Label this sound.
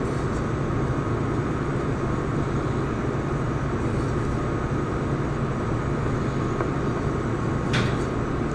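machine hum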